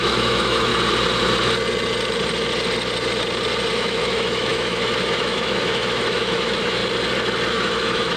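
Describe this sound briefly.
Small metal lathe running steadily while a drill bit is fed into the spinning workpiece by the carriage handwheel, the drill chuck held in a Morse taper 2 holder on the quick-change tool post.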